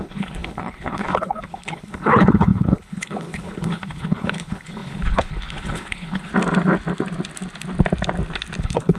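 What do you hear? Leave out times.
Underwater sound picked up by a camera in its housing while swimming over a coral reef: irregular crackling clicks and muffled water movement.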